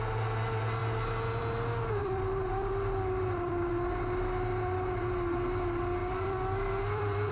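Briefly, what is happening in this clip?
The 600cc motorcycle engine of a wingless micro sprint car at racing speed, heard from the cockpit.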